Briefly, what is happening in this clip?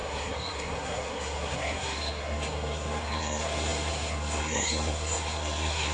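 Zoomlion crawler bulldozer at work: its diesel engine runs steadily with a deep hum while the steel tracks give a continuous high squeal.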